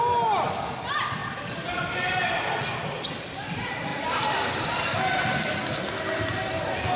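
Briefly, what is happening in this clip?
Youth basketball game in an echoing gymnasium: a basketball bouncing on the hardwood floor amid players' and spectators' shouts and calls.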